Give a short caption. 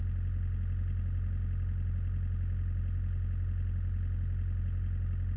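Excavator's diesel engine running steadily at idle.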